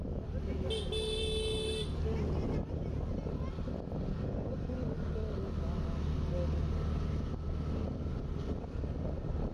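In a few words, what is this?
motor scooter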